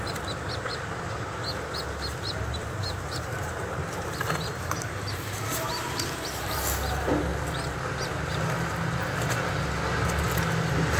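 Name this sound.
pigeon chick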